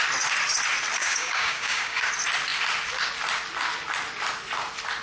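Audience clapping together in a steady rhythm, about three claps a second, growing quieter toward the end.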